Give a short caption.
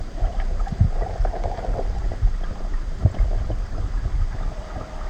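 Underwater sound picked up by a camera in its waterproof housing: many small irregular clicks and crackles over a low rumble, with faint steady tones that slowly sink in pitch.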